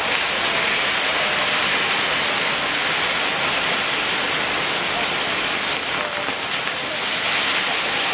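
Ground fireworks hissing steadily and loudly: the rushing spray of burning gerbs, the fountain jets that drive Maltese spinning fire wheels.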